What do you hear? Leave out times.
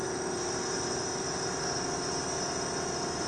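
Hydraulic power unit of a Selco 72-inch high-density downstroke baler running with a steady hum and whine.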